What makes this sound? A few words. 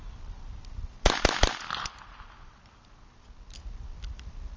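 pistol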